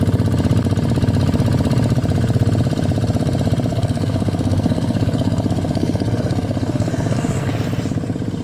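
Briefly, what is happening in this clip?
A heavy vehicle's engine running steadily, loud and rumbling.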